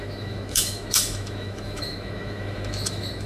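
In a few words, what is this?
light switch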